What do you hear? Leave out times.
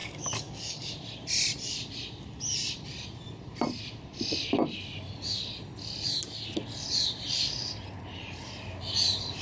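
Birds chirping again and again in quick short calls, over a steady low background.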